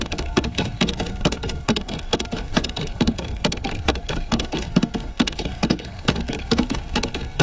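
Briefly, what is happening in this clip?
Homemade scrap-aluminum fish thumper running: a fast, even stream of sharp knocks over a steady hum. The thumping is meant to draw white bass in around the boat.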